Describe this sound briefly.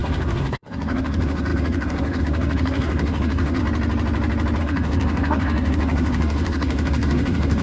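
Motorboat engine running steadily at cruising speed, heard from on board.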